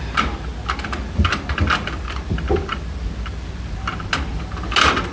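Irregular light clicks and taps, with one louder knock about four and a half seconds in, over a steady low hum.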